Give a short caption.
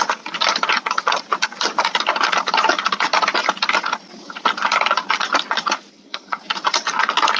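Computer keyboard typing in quick runs of keystrokes, broken by several short pauses.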